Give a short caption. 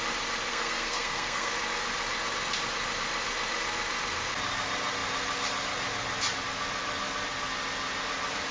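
A car engine idling steadily.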